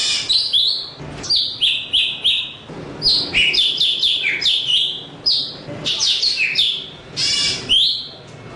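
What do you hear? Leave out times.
Golden-fronted leafbird singing to call its flock.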